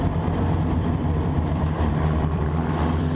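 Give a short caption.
Mini stock race car's engine heard from inside the cockpit, running steadily.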